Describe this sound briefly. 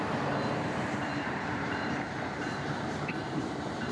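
Freight train's diesel locomotives and cars rolling steadily along the track.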